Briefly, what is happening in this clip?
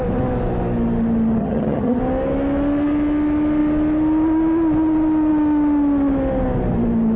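Honda CB650R's inline-four engine pulling under hard throttle, its pitch rising and falling with the revs as the bike accelerates and rolls off. There are a few sudden steps down in pitch.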